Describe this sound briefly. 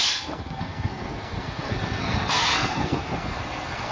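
Diesel tanker trucks idling with a steady rumble.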